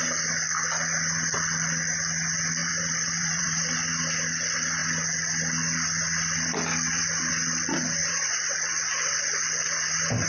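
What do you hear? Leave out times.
Chopped tomatoes frying in oil in a steel kadai, with a steady sizzle.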